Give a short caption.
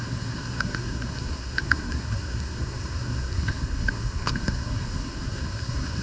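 Low, uneven wind rumble on the microphone.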